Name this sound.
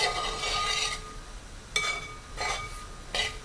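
spoon stirring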